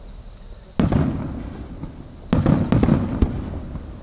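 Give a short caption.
Aerial firework shells going off one after another: about a dozen sharp booms at uneven intervals, each trailing a long rolling echo.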